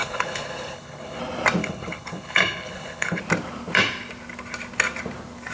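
Light clicks and taps of a plastic thermostat trim plate and its wires being handled against the wall as the wires are pulled through the plate's centre hole, with two sharper knocks a little past halfway.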